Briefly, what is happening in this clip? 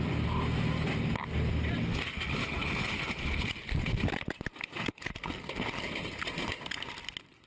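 A light propeller plane's engine running, heard from inside the cockpit.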